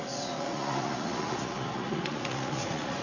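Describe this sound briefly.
Steady mechanical hum inside an OTIS Series 1 hydraulic elevator cab.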